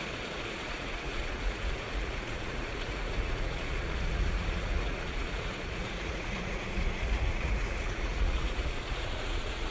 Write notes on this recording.
hard to believe by this not current google snapshot, but here will appear a modern fountain archiecture next to a tram stop, soundmap d: social ambiences/ in & outdoor topographic field recordings